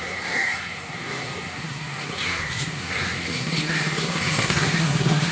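A motor vehicle's engine running with a low hum that grows louder toward the end, while small birds chirp now and then.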